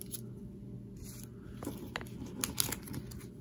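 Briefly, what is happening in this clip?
Soft plastic card sleeve crinkling and rustling as a baseball card is slid into it and handled, with small scattered clicks and taps.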